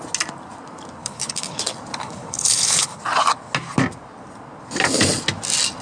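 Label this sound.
pellet gun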